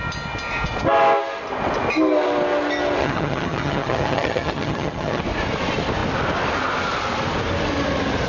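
Amtrak passenger train of bilevel California cars passing close on the near track. Its horn sounds twice near the start, a short blast and then a longer one, followed by a steady, loud rumble and clatter of wheels on rail as the cars go by, with a GE P42 diesel locomotive at the end of the train.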